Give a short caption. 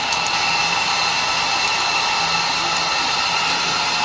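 Steady hiss with a few faint, even hum tones and scattered soft clicks.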